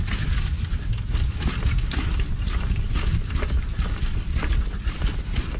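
Mountain bike rolling fast down a rough dirt trail: a steady low rumble with irregular clicks and knocks as the bike rattles over bumps and ruts.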